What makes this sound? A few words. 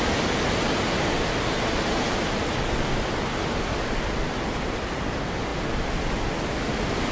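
wind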